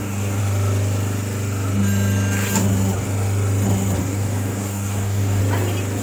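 Electric motor of a semi-automatic hydraulic paper plate making machine humming steadily. A higher tone joins in about two seconds in and again near four seconds, with a sharp click just before the three-second mark.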